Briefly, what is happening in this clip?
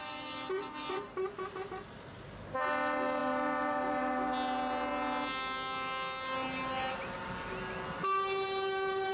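Trucks' air horns sounding in turn as a convoy of lorries passes.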